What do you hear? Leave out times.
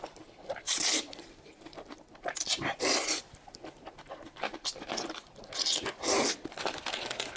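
Close-up eating sounds: noodles slurped and chewed, and a plastic food packet crinkled and torn open, heard as many small clicks and several short loud bursts.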